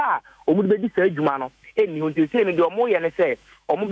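A man speaking over a telephone line; his voice sounds thin and narrow.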